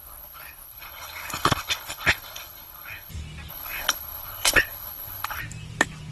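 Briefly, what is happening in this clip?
Six sharp knocks or clacks of a hard object at irregular intervals.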